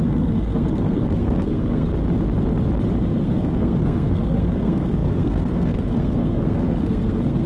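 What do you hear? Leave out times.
Boeing 737-800's CFM56-7B turbofans at take-off power during the take-off roll, with the wheels rolling on the runway, heard from inside the cabin as a loud, steady, low rush of noise.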